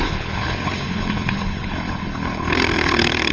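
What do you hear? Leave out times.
2006 Honda TRX450R quad's single-cylinder four-stroke engine revving hard under load. Its pitch climbs and drops again many times as the rider accelerates, shifts and backs off over the jumps.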